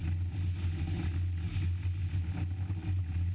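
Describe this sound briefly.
XV Monotype ice yacht runners rumbling over the ice at speed, a loud steady low rumble carried through the hull, with a rushing hiss above it.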